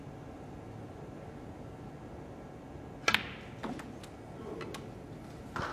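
A snooker shot: one sharp click of snooker balls striking about halfway through, followed by a few fainter knocks as the balls roll on. Under it is the low hush of a quiet arena.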